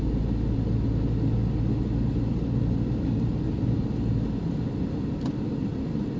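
Car running at low speed, heard from inside the cabin: a steady engine and road rumble. The deepest part of the rumble fades about two-thirds of the way through.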